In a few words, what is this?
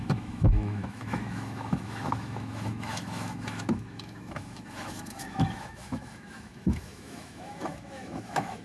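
cloth wiping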